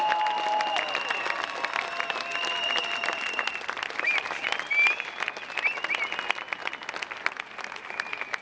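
Crowd applauding, the clapping growing fainter over the last few seconds.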